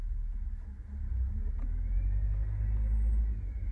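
A low rumble that swells after about a second, with a faint click shortly before two seconds in.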